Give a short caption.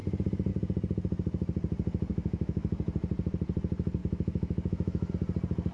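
Suzuki GSX-S150's single-cylinder engine idling with a steady, even firing beat.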